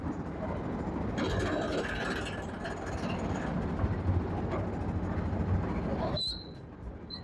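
Engine of a lift concrete mixer running while its lift hoists the loading bucket up the mast and lowers it again. About six seconds in, the machine noise drops away abruptly with a short high squeal, then picks up again near the end.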